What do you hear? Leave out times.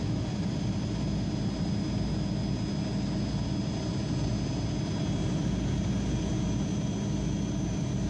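Yak-42D's rear-mounted D-36 turbofan engines heard from inside the cabin beside the engine.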